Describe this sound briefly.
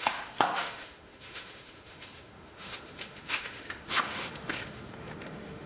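Irregular footsteps scuffing and crunching over grit and debris on a dusty floor.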